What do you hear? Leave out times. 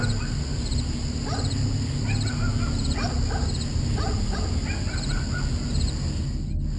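Outdoor night ambience: crickets chirping steadily, over a low rumble, with scattered short animal calls.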